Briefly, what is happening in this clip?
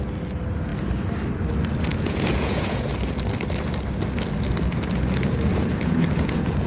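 Thin plastic bag crinkling as dry cat kibble is shaken out of it onto another plastic bag, with many small clicks of the pellets landing.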